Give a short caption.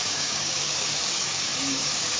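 Textile yarn-winding machinery running with a steady, loud whirring hiss that does not change.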